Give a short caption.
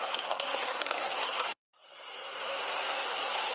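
Heavy rain drumming on a car's roof and windshield, heard from inside the cabin, over traffic noise.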